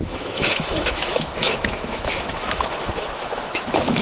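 Footsteps and camera-handling scuffs: irregular light knocks over a low rumble of wind on the microphone, with a sharper knock at the start and another near the end.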